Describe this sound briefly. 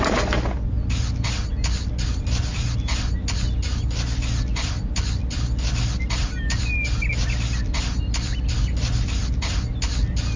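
Wet concrete sliding out of a small tipping bucket with a knock.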